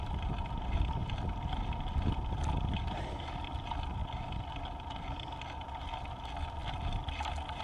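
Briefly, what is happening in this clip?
Wind over the microphone and steady rolling noise of a Space Scooter step scooter in motion.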